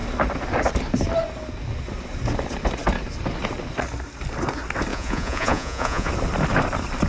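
Full-suspension mountain bike ridden down a trail, heard from on the bike: steady wind and tyre rumble with frequent sharp knocks and rattles of the chain and frame over bumps.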